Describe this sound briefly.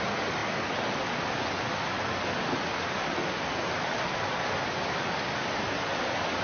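Heavy rain pouring steadily onto a flooded street.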